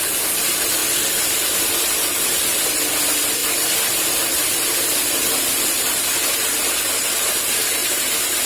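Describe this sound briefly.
Homemade corn cracker made from a biscuit tin, driven by an electric motor, running steadily while it grinds dried corn kernels into cracked chicken feed.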